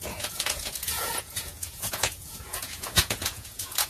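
Open wood fire crackling, with scattered sharp pops and ticks, the loudest near the end. About a second in there is a short airy rush as the fire is fanned with a board.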